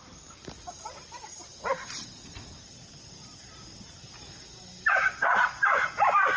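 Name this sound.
dog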